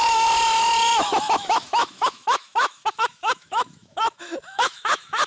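A person's high cry held for over a second, then loud laughter in short rapid bursts, about four a second.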